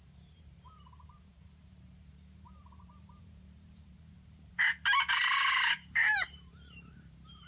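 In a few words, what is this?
rooster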